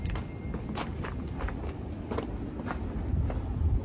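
Footsteps on a gritty stone floor in old masonry ruins, about two steps a second, over a low rumble.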